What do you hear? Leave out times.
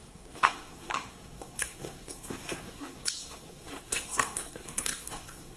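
Metal spoon clinking and scraping against a ceramic soup bowl as clear soup is scooped up and eaten.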